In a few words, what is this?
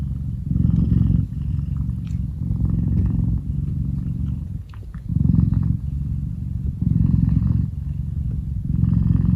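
cat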